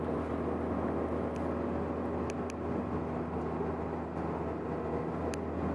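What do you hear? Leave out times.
Volvo Olympian double-decker bus heard from inside the passenger saloon, cruising steadily at speed.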